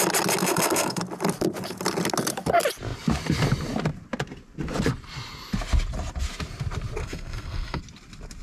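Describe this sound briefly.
Hand tools working fasteners under a truck's dashboard.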